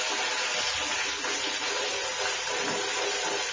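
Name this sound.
frying food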